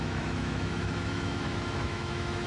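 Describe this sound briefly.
Third-generation Chevrolet Camaro engine held at high revs during a burnout, its rear tyres spinning and smoking.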